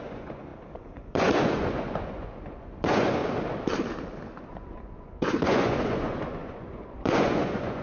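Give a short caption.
Bonfireworks Brocade Rain firework battery (a 300 g cake) firing gold brocade shots one after another.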